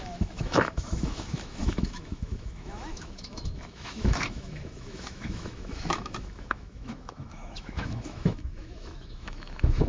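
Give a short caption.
Close handling of clothing and cardboard boxes: repeated rustles and small knocks of fabric and card, with voices in the background.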